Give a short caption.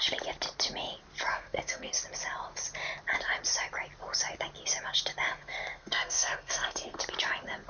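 A woman whispering close into a microphone, in short phrases with brief pauses between them.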